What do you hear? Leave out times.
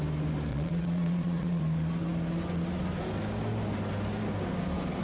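A vehicle's engine running as it drives, heard from inside the cabin. Its note shifts as the throttle changes.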